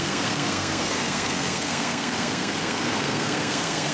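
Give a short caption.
Several racing go-kart engines running together at speed in an indoor arena, a steady, unbroken engine drone.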